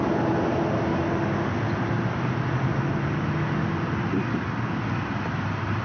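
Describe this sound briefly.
Road traffic.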